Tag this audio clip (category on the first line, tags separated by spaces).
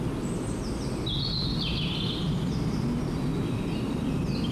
Soundscapes > Nature
natural-soundscape phenological-recording data-to-sound raspberry-pi artistic-intervention field-recording sound-installation alice-holt-forest soundscape nature Dendrophone weather-data modified-soundscape